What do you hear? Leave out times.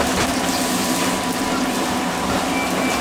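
Steady mechanical hum and hiss with a few constant tones.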